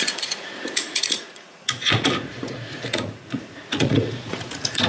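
Irregular metallic clicks and knocks of a central heating pump's isolation valve being cranked fully shut with a hand tool. The pump valves are not holding and will not stop the water.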